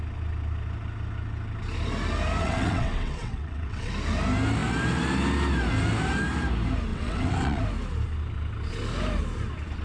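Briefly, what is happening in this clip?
SNSC 3.5-ton diesel forklift's engine running as it is driven, revving up and down several times.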